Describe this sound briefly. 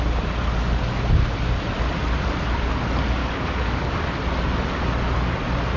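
Steady rushing of a shallow, rocky stream.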